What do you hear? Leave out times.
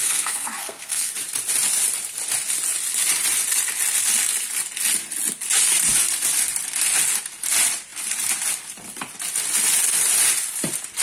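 Clear plastic packaging bag crinkling and rustling as it is pulled off a hard-shell carrying case.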